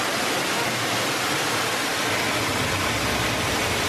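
Giessbach Falls, heard from the walkway right behind the curtain of falling water: a loud, steady rush of water pouring down close by.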